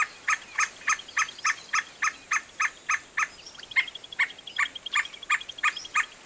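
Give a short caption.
A bird calling.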